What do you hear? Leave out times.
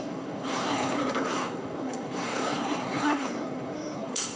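Round chainsaw file rasping across the cutting teeth of a chainsaw chain in repeated hand strokes, with a few sharp clicks between strokes.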